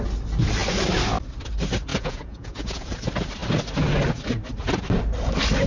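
A large cardboard shipping carton is slid up and off the boxed model inside, cardboard scraping and rubbing against cardboard. There is a longer scraping rush about a second in, then scattered scrapes and knocks as the carton is lifted and pulled away.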